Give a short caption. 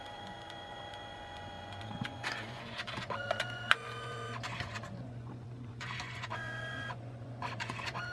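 Canon Selphy CP1300 dye-sublimation photo printer running a print.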